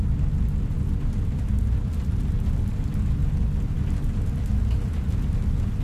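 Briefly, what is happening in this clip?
Sci-fi room ambience: a steady deep rumbling drone with faint low hum tones, unchanging throughout.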